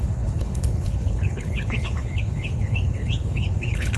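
Young ducklings peeping: a quick run of short, high chirps starting about a second in, over a steady low rumble.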